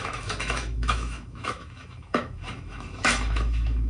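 Small plastic lash packaging being handled: a run of light clicks and rustles, with two sharper clicks in the second half, as a false-eyelash tray is worked out of its case.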